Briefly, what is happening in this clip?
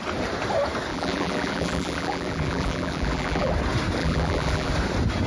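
Rushing water churning along a log flume channel as the log boat rides through it, with wind buffeting the microphone in low rumbling gusts.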